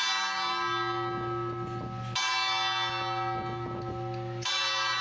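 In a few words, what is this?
church bell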